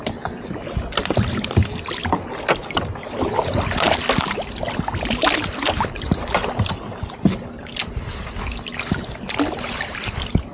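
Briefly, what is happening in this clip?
Kayak paddle strokes splashing in icy water, with irregular knocks and clicks as small pieces of brash ice bump against the hull.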